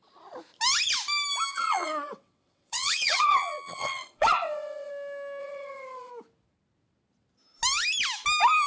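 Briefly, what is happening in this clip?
A pug howling.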